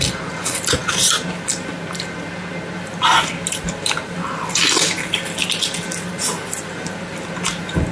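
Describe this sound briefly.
Close-miked chewing and mouth sounds of a person eating braised meat in chili oil.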